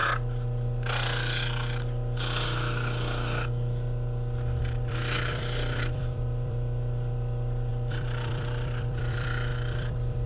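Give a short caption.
RIKON bench buffer running with a steady low hum. The edge of a KYDEX plastic carrier is pressed against its polishing wheel in short rubbing, rasping bursts.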